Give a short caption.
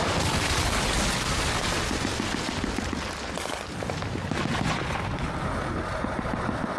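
A loud rushing noise.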